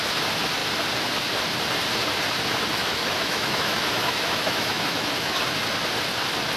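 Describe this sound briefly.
Steady heavy rain, an even hiss throughout.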